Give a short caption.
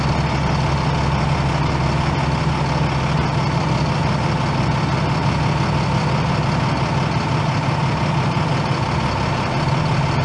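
International MaxxForce 10 9.3-litre inline-six turbo diesel of a 2008 International 7500 truck running at a steady idle.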